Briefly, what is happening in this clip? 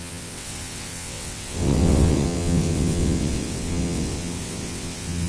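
Steady heavy rain hissing.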